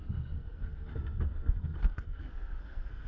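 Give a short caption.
Flume ride boat moving along its water channel: scattered clicks and knocks over a low rumble.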